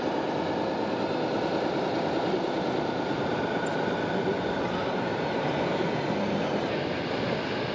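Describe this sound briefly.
Steady mechanical running noise of 1:16 scale radio-controlled model trucks and construction machines, a dense rumble with a faint whine that comes and goes.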